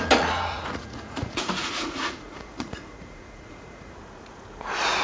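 Rustling, scraping and a few knocks as the air-intake snorkel is handled against the underside of the aircraft engine. About four and a half seconds in comes one short breathy exhale.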